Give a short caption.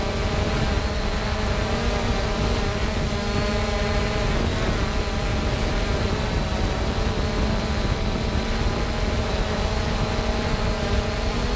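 Quadcopter's electric motors and propellers heard from the drone's own on-board camera: a steady multi-tone hum over a heavy low rumble of prop wash and wind on the microphone.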